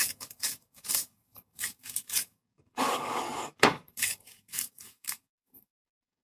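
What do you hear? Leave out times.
Seasoning being shaken and sprinkled over raw lamb: bursts of crisp rattling clicks and scrapes.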